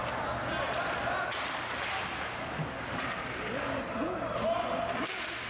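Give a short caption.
Ice hockey play in a rink: repeated sharp knocks and slams of sticks, puck and boards, with indistinct shouts and calls from players and onlookers throughout.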